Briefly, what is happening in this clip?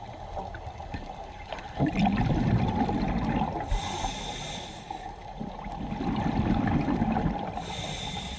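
Scuba diver breathing through a regulator underwater: a short hissing inhale through the demand valve.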